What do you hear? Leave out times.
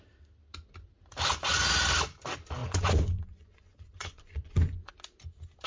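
Light clicks and taps of small metal parts being handled.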